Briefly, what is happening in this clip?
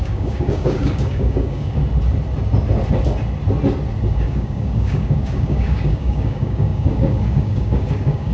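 Train running on rails: a steady low rumble with scattered clicks and knocks from the wheels and carriages.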